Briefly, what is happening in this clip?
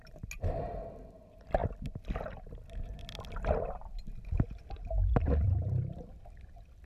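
Underwater water noise.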